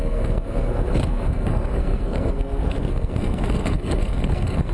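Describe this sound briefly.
Inside the cabin of a 2007 BMW Z4 M Coupe on track, its straight-six with an aftermarket aFe intake runs under loud wind and road noise at high speed.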